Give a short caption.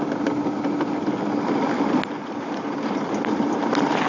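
Heavy rain of a hailstorm pouring steadily, with a steady low hum underneath and a few sharp clicks of hailstones striking, scattered through it.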